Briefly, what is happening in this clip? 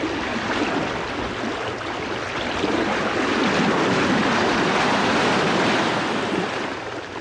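Bow wave of a sail training schooner heard from the bowsprit: water rushing and washing along the bow as the ship sails at about 4 knots in a 9-knot wind.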